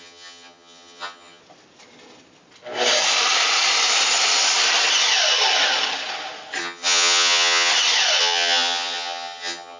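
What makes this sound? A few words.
mitre saw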